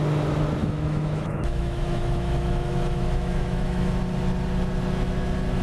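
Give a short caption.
Foden Mk 6 two-stroke diesel engine of a 1967 Foden S21 eight-wheeler lorry, heard from inside the cab, pulling on the road.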